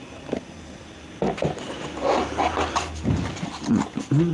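Handling noise from a DJI Mavic Mini drone being picked up and turned in the hands: a couple of sharp plastic clicks about one and a half seconds in, then soft knocks and rustling. Near the end comes a short low hum with a few brief vocal sounds before it.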